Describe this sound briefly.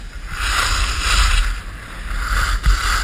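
Skis hissing and scraping over groomed snow, swelling several times as the skier turns, over a steady low rumble of wind on the microphone.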